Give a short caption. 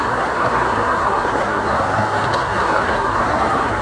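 Steady rush of shallow creek water flowing, with a faint low hum underneath.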